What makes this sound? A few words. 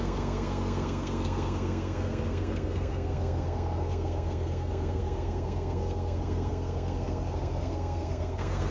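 wheat thresher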